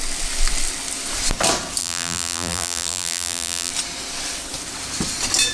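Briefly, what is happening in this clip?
Metal kitchen tongs scraping and clicking against a cast iron skillet as cooked quail pieces are lifted out.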